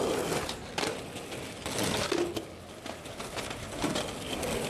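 Skateboard wheels rolling over rough concrete, with two sharp clacks of the board striking the ground, about a second in and again past two seconds.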